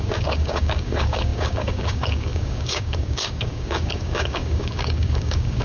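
Mouth chewing a mouthful of rice with squid sambal: a run of small wet clicks and smacks, with two louder, crisper clicks about three seconds in, over a steady low hum.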